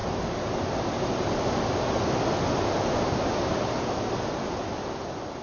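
Steady rushing noise with no tone or rhythm, fading out near the end.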